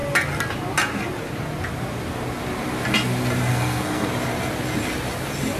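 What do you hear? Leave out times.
Steel spatulas scraping and clanking on a large flat iron griddle as minced meat is stirred and chopped, in the taka-tak style. A few sharp clanks stand out over a steady sizzle and a low hum.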